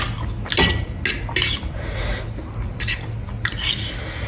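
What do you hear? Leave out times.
Close-miked chewing and biting of a mouthful of fried food, wet and crunchy, with scattered small clicks.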